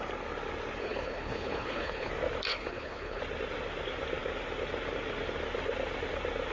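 Pond paddlewheel aerator running, a steady mechanical hum with churning water. There is a single sharp click about two seconds in.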